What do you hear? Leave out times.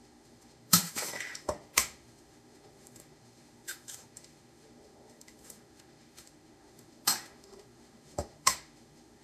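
Raw eggs being cracked one after another.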